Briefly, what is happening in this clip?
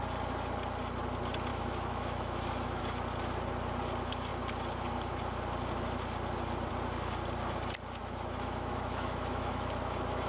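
Fendt 209 F vineyard tractor's engine running steadily, driving a Binger leaf remover as it works through the vine canopy.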